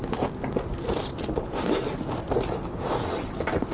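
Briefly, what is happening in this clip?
Close-miked mouth sounds of biting and chewing grilled lamb rib chops eaten off the bone: irregular sharp clicks and short strokes.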